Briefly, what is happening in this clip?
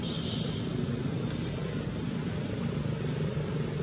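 Steady low motor rumble, like a running engine or road traffic.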